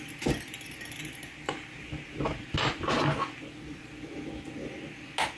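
A handful of faint, separate clicks and taps from hand work at a fly-tying vise: fingers and bobbin holder handling the thread and tail fibres on the hook, the sharpest tap about two and a half seconds in.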